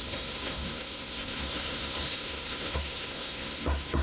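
Chopped onion and garlic sizzling in hot olive oil in a stainless steel pot as they brown, stirred with a wooden spoon. Near the end the spoon knocks sharply against the pot three times.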